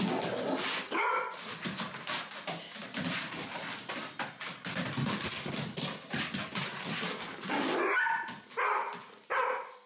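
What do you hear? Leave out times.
Large dog barking.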